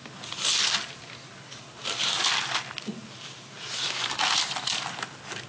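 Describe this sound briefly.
Thin pages of a paper Bible being leafed through and turned.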